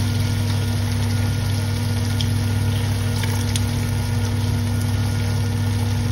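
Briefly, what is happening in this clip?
A pot of curried vegetables simmering on low heat, a faint steady sizzle over a constant low hum, with a couple of faint ticks.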